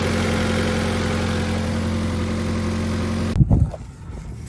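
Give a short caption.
The 1989 Mazda 323's four-cylinder engine idling steadily.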